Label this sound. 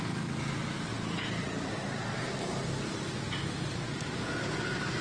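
vehicle engine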